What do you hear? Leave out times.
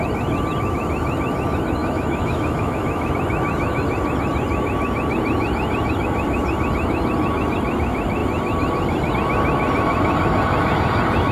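Boeing 757-200F freighter on final approach: steady jet engine noise growing louder as it nears.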